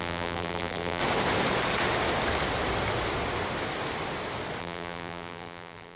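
A steady rushing hiss with a few faint ticks, fading out slowly and cutting to silence near the end.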